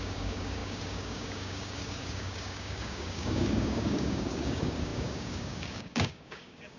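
Heavy rain falling steadily, with a low rumble of thunder swelling up about halfway through. Near the end comes a single sharp knock, and then the rain sound drops away to a much quieter room.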